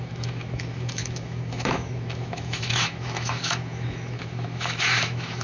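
Hardcover picture book being opened and its pages turned by hand: faint paper rustles and soft clicks, with a sharper tap about two seconds in, over a steady low hum.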